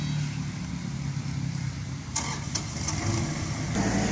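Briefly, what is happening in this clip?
Kubota mini excavator's diesel engine idling.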